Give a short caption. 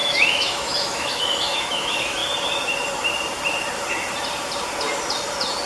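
Several songbirds singing and chirping in quick overlapping phrases, in clusters that come and go, over a steady low background drone.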